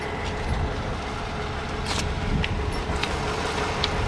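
Pickup truck engine running with a steady low rumble and hum as the truck, stuck in deep slushy snow with traction grippers on its tires, tries to drive out. A few sharp clicks sound over it.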